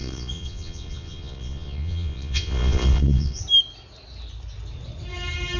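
Small aviary birds' wings flapping close by in a loud fluttering burst about halfway through, ending with a short high chirp; near the end a steady held tone with many overtones sets in.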